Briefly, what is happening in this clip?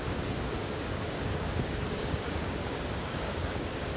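Silt-laden floodwater rushing out through the open spillway gates of Pandoh Dam: a loud, steady rush of water with no let-up.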